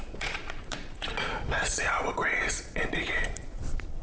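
A man whispering close to the microphone, broken by a few light clicks and taps as a plastic food tray and fork are handled.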